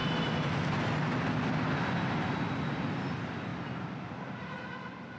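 City street ambience with traffic, steadily fading out over the second half.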